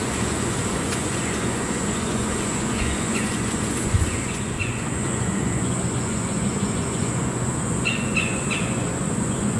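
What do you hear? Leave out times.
Steady high-pitched drone of insects in the woods.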